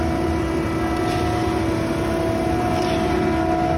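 Concrete mixer truck running wound up at high idle with its drum spinning fast: a steady hum with a constant whine. Water is being let into the drum to raise the slump of the load.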